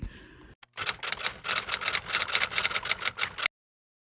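A fast, even run of sharp mechanical clicks, like typewriter keys, starting about a second in and stopping abruptly shortly before the end.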